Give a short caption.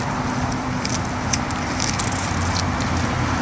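Doberman chewing a piece of raw chicken carcass.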